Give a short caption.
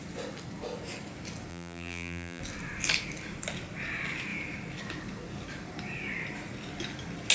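Eating by hand from a steel plate: fingers mixing rice with fried snake gourd, and chewing.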